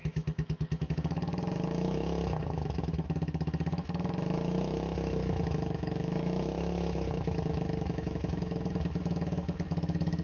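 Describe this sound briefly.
Keeway Cafe Racer 152's single-cylinder four-stroke engine running through a custom slender exhaust with an internal baffle. It idles with evenly spaced, lumpy pulses.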